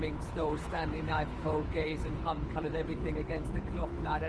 Kiosque à musique - Canebière
A Band of Buriers / Happening N°1 / Part 9
Marseilles, France